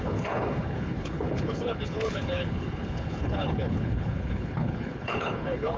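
Boat engine running steadily in the background under faint, indistinct voices, with two sharp knocks, one about half a second in and one near the end.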